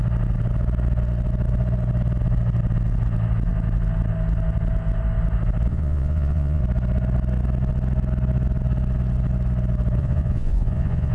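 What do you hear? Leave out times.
Yamaha T-Max XP500 maxi-scooter's 500 cc parallel-twin engine running at a steady, even pitch.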